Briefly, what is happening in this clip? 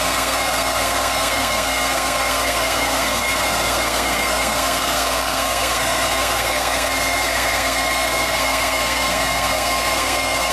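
Hand-held hair dryer running steadily on a high setting, a loud even rush of air with a steady high whine from its motor.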